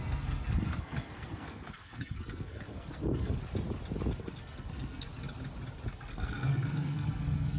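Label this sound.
car engine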